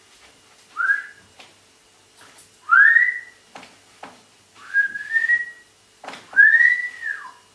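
A person whistling four short rising calls, a couple of seconds apart, the last one rising and then dropping away, with a few soft clicks between them.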